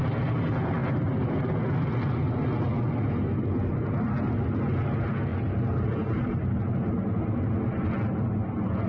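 Jet engines of a formation of BAE Hawk trainer jets passing overhead, a loud, steady roar with no letup.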